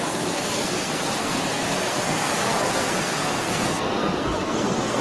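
Surf washing in over the rocks and pebbles of a rocky shore: a steady rush of waves, with wind on the microphone and one short low wind buffet near the end.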